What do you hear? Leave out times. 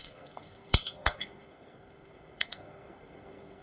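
A ring of metal measuring spoons clinking and jangling.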